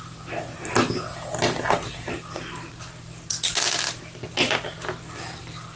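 Small metal clicks and scrapes as a pin pries the steel shield off a small ball bearing, with a louder, quick run of rattling clicks about three and a half seconds in as the shield comes free.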